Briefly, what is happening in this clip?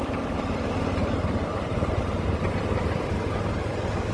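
JCB backhoe loader's diesel engine running as the machine drives over a rough dirt road, its note rising and falling with the throttle.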